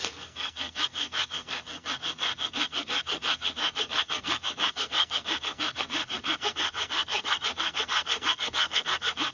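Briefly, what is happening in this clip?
Hand pruning saw cutting a wooden pole to length.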